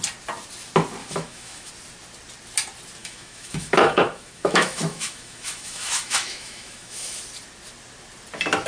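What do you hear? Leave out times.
Keystone hand-cranked bench grinder: a few clicks and knocks of handling.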